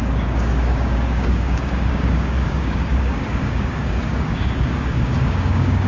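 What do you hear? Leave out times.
Car engine running close by as the sedan rolls slowly, a steady low rumble over street traffic noise.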